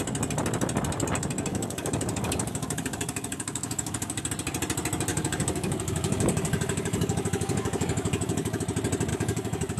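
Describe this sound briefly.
Engine of a motorized outrigger boat running steadily under way, a fast even chugging.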